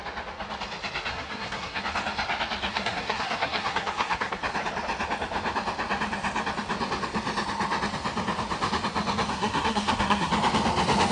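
BR Standard Class 4 2-6-4 tank locomotive No.80136 steaming toward the listener, its two-cylinder exhaust beat a fast, even chuffing that grows steadily louder as it comes closer.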